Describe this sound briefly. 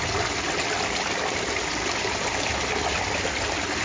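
Waterfall: water falling and flowing in a steady, unbroken wash of sound.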